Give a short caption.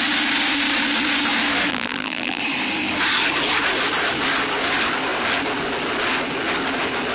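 Super Slusher margarita machine, a high-volume motorized blender, running and pulverizing a full bowl of ice with tequila and margarita mix into frozen slush.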